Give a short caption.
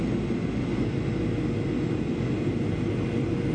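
Steady cabin noise of a Boeing 737-800 climbing after takeoff: its CFM56-7B turbofan engines running as a low, even rumble.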